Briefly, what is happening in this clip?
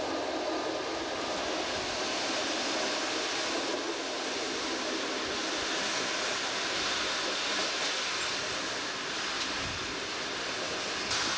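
ALn 776 diesel railcar under way, heard from inside its cab: the turbocharged 8217.32 diesel engine running together with the wheels rolling on the track, a steady running noise.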